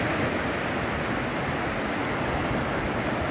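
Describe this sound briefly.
Ocean surf breaking and washing up the beach.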